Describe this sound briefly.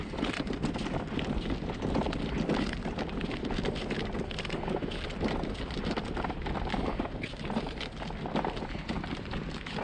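Wind buffeting the microphone in a steady rumble, with many short irregular crunches of footsteps on sand scattered with broken shells.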